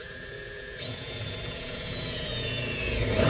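Power drill boring a hole through a car's floor pan. The motor whine sags slightly in pitch under load, grows louder and rougher near the end, and stops suddenly once the bit is through.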